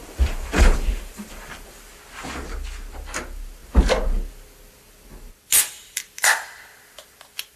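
Irregular knocks and thumps over a low rumble, then two sharp cracks and a few lighter clicks before it goes quiet.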